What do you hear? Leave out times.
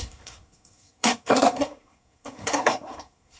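Handling noises.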